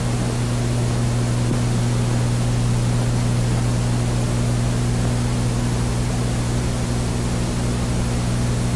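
Steady hiss with a low, steady hum from an old film soundtrack, with one faint tick about two seconds in.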